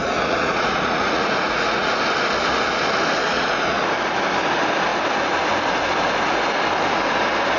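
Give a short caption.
Hand-held gas torch flame hissing steadily while heating a copper pipe fitting for soldering.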